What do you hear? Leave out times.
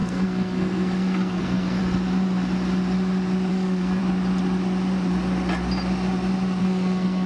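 Ditch Witch SK900 mini skid steer's engine running at a steady speed while the machine tracks and digs.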